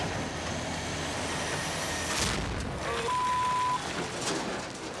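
Heavy rock truck's engine rumbling steadily in the cab. About two and a half seconds in comes a sudden heavy boom, then a single steady beep lasting under a second.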